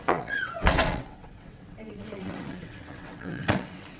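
A door shutting with a loud thud about a second in, then a lighter knock near the end, with a few quiet words between.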